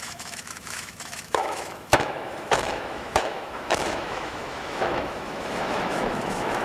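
Explosive demolition charges going off in a quick series of five sharp bangs a little over half a second apart, starting about one and a half seconds in, followed by a steady rumble as the steel launch-pad service towers topple.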